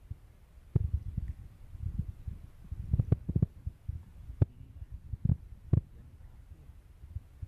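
Wind buffeting the microphone in low, uneven rumbling gusts, broken by several short thumps of the camera being handled while moving through tall weeds.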